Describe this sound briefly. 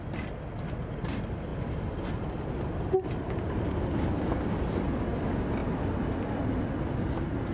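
Diesel-hauled train approaching and passing, growing steadily louder over a steady low engine note.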